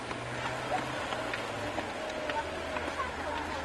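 Footsteps of a group walking up steps, with faint distant voices. A low hum fades out about a second in.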